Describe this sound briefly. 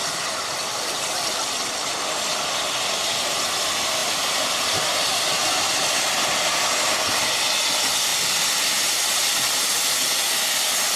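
Steam locomotive letting off steam.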